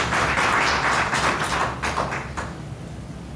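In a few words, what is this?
audience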